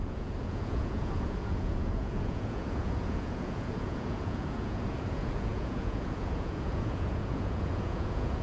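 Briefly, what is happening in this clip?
Sea surf surging and breaking over the rocks below, a steady wash of noise with wind rumbling on the microphone.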